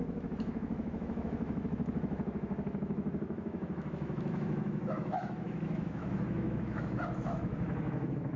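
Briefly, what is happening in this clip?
A steady low engine drone, its pitch drifting slowly up and down.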